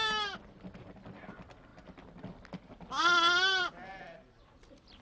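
A lamb bleating twice: a short call right at the start and a longer, wavering one about two and a half seconds in.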